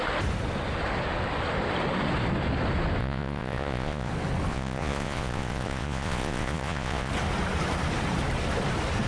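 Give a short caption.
Steady rush of water along the hulls of a Seacart 30 trimaran under sail, mixed with wind buffeting the microphone.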